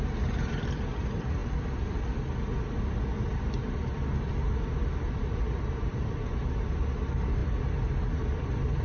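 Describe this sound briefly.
Steady cabin noise of a small car driving slowly through heavy rain: a constant low rumble of engine and tyres on a wet, flooded road, with a hiss of rain and spray over it.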